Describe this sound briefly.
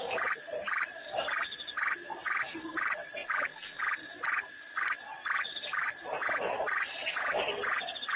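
A night chorus of frogs calling.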